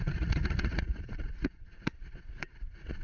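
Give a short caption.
Rustling and rumbling of a GoPro strapped to a moving poodle's back, the camera mount shifting and fur brushing the housing, with a scatter of sharp clicks and knocks.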